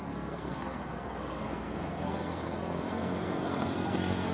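A motor vehicle's engine running as it drives through floodwater, over a steady noise of water and road. About three seconds in, the engine note grows louder and fuller.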